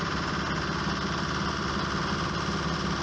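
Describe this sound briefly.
A diesel railway engine running steadily at idle, close by, with a fast, even chug.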